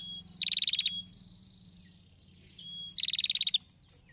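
Female prenjak giving its rapid 'ngetir' trill: three short bursts of fast, high, repeated notes, about half a second each, near the start, about a second in and about three seconds in, some followed by a brief thin whistle.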